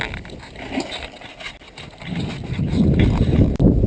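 Low, uneven rumble of wind and road noise in a moving vehicle, gusting on the microphone; it dips about two seconds in and grows louder in the second half.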